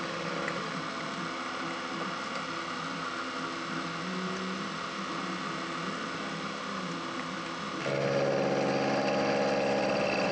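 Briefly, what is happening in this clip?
Benchtop milling machine running.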